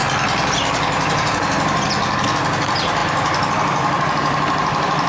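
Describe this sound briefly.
A motor running steadily: a continuous low hum with a higher steady whine.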